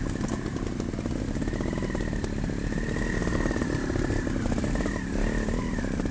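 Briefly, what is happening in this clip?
Trials motorcycle engine running under load off-road, its pitch rising and falling constantly as the throttle is worked on and off over rough ground.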